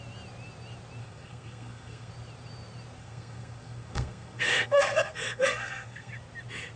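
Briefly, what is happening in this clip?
A woman's uncontrollable laughter.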